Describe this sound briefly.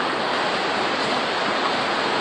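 Steady, even rushing noise with no breaks or changes, of the kind running water makes.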